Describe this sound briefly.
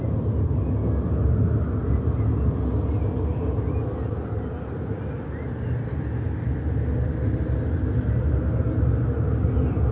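A steady low rumble that swells and eases slowly.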